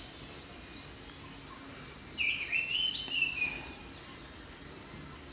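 A steady high-pitched insect-like chirring, with a faint wavering squeak of a marker writing on a whiteboard a little over one and a half seconds in, lasting about a second and a half.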